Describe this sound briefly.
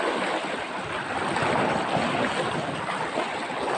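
Sea water washing over shallow reef rocks.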